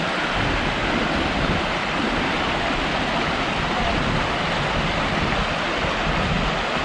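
Steady rushing of a rocky mountain stream, mixed with wind buffeting the microphone.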